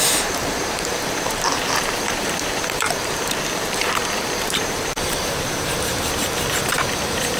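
A large knife cutting through a steamed duck in a metal tray, the blade knocking and scraping on the pan in scattered sharp clicks, the loudest about three seconds in and two more near the end, over a steady low hiss.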